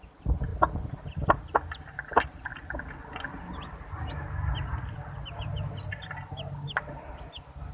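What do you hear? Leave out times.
Chicks pecking feed off a plate, their beaks striking it in quick, irregular clicks, with a hen clucking now and then.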